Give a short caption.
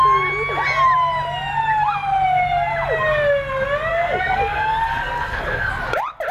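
Several emergency-vehicle sirens sounding together in a slow rising-and-falling wail.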